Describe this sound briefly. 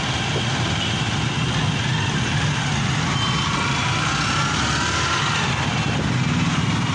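A crowd of small motorcycles riding together, their engines running with rises and falls in pitch as they rev.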